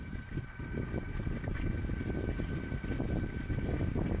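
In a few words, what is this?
wind noise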